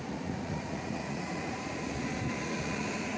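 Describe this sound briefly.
ED78 electric multiple unit running on the rails with a rumble, its electric drive whine climbing slowly in pitch as the train gathers speed.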